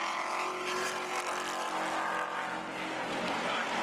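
Engines of several Pro Truck race trucks running together, a loud steady drone of overlapping engine notes.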